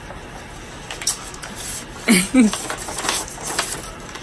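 A woman makes a short two-part voiced sound, a brief hum or murmur, about halfway through. Otherwise only faint clicks and rustles in a quiet small room.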